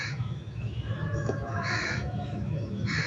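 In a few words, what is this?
crow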